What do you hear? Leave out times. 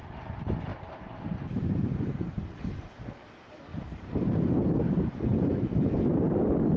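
Construction-site noise.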